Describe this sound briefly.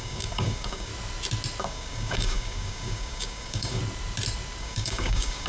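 Computer keyboard keys tapped in short, scattered runs of clicks.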